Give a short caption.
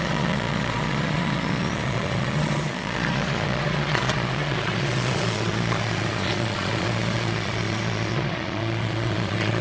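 Hitachi Zaxis 170W wheeled excavator's diesel engine running steadily as the machine digs, its note growing louder a few times as the boom and bucket work. Scattered knocks and clanks from the bucket working the soil.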